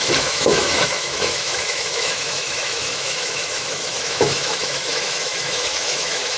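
Spiced bitter field beans sizzling in a pot while a spatula stirs them, with a short scrape of the spatula on the pot about a second in and again past four seconds.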